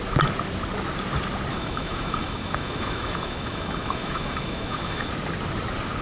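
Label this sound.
knock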